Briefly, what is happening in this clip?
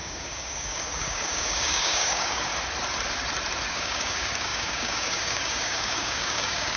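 Aster live-steam model train running past on garden track.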